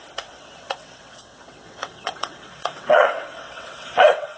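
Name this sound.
dog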